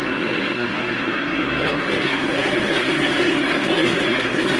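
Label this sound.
espresso machine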